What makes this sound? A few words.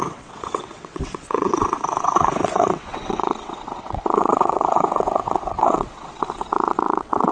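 cat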